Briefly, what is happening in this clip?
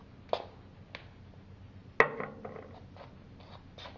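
A scattered series of sharp knocks and clicks from hard objects being handled, about nine in all.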